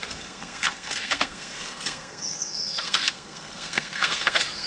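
A bird gives a short high chirp about two and a half seconds in, with more high notes near the end, over scattered light clicks and rustles.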